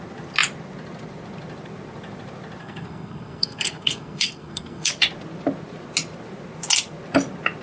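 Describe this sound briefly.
Irregular sharp snaps and clicks as excess support plastic is cut and broken off a 3D-printed part.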